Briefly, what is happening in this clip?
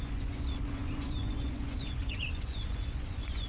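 Small birds chirping in many quick, scattered high notes over a steady low rumble of outdoor noise.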